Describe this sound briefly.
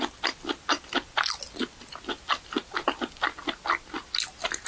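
Close-miked chewing of boiled snail meat.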